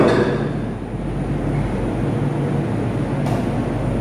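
Steady low background hum with faint hiss, and one faint click about three and a half seconds in.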